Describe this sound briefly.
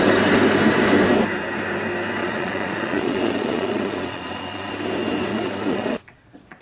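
Metal lathe running.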